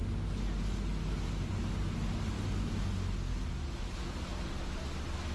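The Wonder Naruto sightseeing ship's engine running with a steady low rumble, mixed with wind buffeting the microphone and the rushing of churning whirlpool water.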